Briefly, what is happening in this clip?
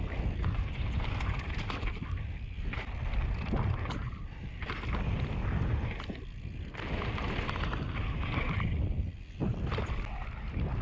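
Mountain bike riding fast down a dirt trail: wind buffeting the microphone with a steady low rumble, tyres running over dirt, and frequent sharp knocks and rattles from the bike over bumps.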